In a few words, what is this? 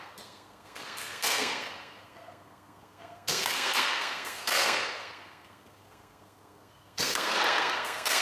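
whoosh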